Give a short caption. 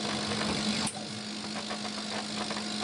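CO2 laser cutter cutting lines in fibreboard at high power and slow speed.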